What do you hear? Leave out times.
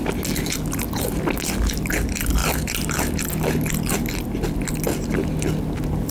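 Biting and chewing of cempedak goreng, battered deep-fried cempedak fruit: a run of crisp crunches from the fried batter mixed with wet chewing of the soft fruit.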